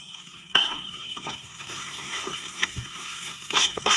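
Steel slotted spatula stirring and scraping thick, nearly finished carrot halwa in a pan, mixing in cardamom powder, over a light hiss. It knocks sharply against the pan about a second in and several times near the end.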